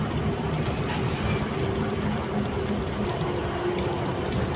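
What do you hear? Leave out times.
Steady running noise of a moving road vehicle, with a low engine hum and road and wind noise.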